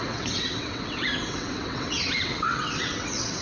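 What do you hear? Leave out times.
Manakins at a forest lek, with sharp wing snaps and many short, high calls that sweep quickly downward, repeated irregularly. They sound over a steady, high insect drone.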